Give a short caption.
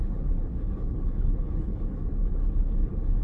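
Steady low rumble of a car driving at road speed, tyre and engine noise heard from inside the cabin.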